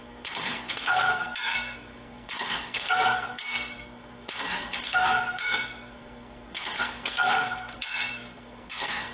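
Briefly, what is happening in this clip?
Cascade static-dwell drop-slide checkweigher running small poly bags of parts at full speed: each bag drops onto the metal weigh pan and is let through, making a clatter with a short metallic ring.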